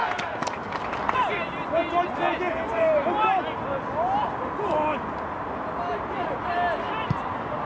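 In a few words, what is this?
shouting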